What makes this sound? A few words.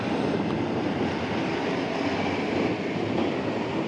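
wind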